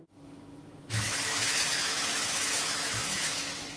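Hand-held electric whisk running in a stainless-steel bowl, whipping double cream toward thickness; a steady hissing noise that starts about a second in.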